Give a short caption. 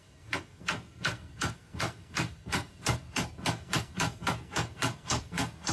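Hammer blows on wood.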